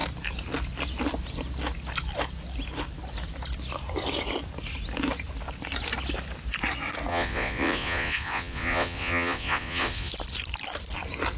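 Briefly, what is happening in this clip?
Close-miked chewing and crunching of chicken feet in a spicy fermented-fish-sauce salad, with many short, irregular crackles and bites.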